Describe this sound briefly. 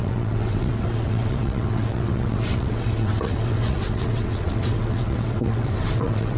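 Kitchen handling sounds over a steady low hum: a handful of soft clicks and taps as raw chicken pieces are set into a stainless steel pot and a spice shaker is picked up and put down.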